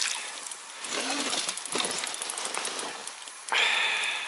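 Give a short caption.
Pike hooked on a wobbler splashing at the water surface close to the boat, in rough bursts.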